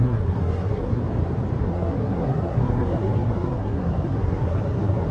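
Steady low rumbling background noise with no distinct calls or knocks in it.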